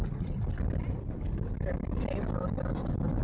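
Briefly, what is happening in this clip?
A car driving on an unpaved dirt road, heard from inside the cabin: engine and tyres make a loud, steady low rumble.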